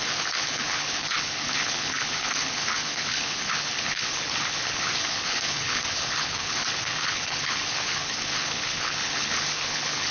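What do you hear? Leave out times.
Shrimp and minced meat frying in a hot wok, a steady sizzle.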